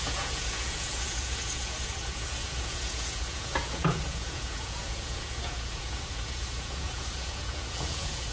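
Skillet of pork gravy sizzling steadily as fried neck bones are laid back into it. Two sharp knocks come close together about three and a half seconds in.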